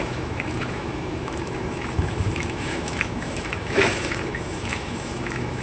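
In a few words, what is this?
dog licking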